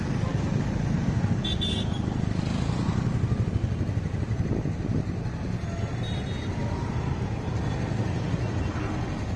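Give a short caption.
Busy city road traffic: motorcycles, auto-rickshaws and cars passing with a continuous engine rumble.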